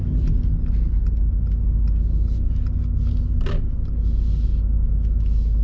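Cabin sound of the 2024 Mercedes-AMG GT 63's 4.0-litre twin-turbo V8 and tyres while driving at city speed, a steady low rumble. A steady hum sits over it and stops at a sharp click about three and a half seconds in.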